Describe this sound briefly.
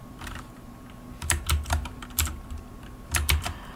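Computer keyboard keystrokes in irregular bursts.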